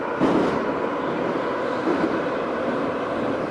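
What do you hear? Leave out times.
Old Soviet-built Moscow Metro train (Ezh-3/Ezh-6/Em-508T cars) heard from inside a car as it pulls out and runs into the tunnel. The traction motors whine in a slowly rising pitch that levels off, over the rumble of wheels on rail.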